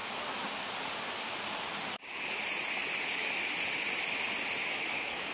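Waterfall rushing: a steady, loud wash of falling water. It cuts out for an instant about one and a half seconds in, then comes back brighter and hissier.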